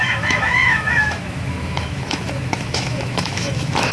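A rooster crowing once in the background, a wavering call lasting a little over a second, followed by a few light clicks and taps of handling.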